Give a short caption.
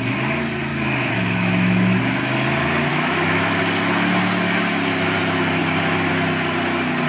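Dodge Dakota pickup engine held at high revs during a burnout, the rear tires spinning on the pavement and smoking.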